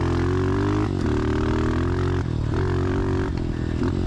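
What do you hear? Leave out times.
2014 Honda CRF125F dirt bike's single-cylinder four-stroke engine through a full FMF exhaust, revving hard under riding load. Its pitch climbs and drops back again and again as the throttle opens and closes through the gears, with a few brief dips.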